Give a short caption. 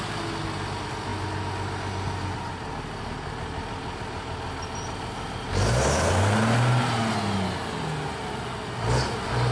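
International 955 tractor's diesel engine running and revving up and back down several times.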